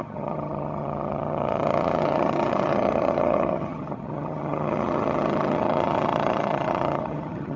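Yamaha Bolt's 942 cc air-cooled V-twin through a homemade slip-on exhaust with no baffle, loud, with very little back pressure. The motorcycle accelerates through the gears: the pitch climbs, drops at a shift about three and a half seconds in, climbs again, then falls to a lower, steadier note as the throttle eases near the end.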